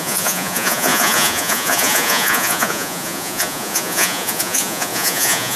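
Lorikeet and budgie bathing in a shallow plastic tub of water: faint, irregular small splashes and ticks of flicked water and wing beats.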